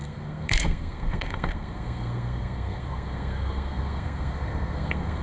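A plastic screw cap on a bottle of Prime hydration drink cracking open with one sharp click about a second in, followed by a couple of lighter clicks, over a steady low background rumble.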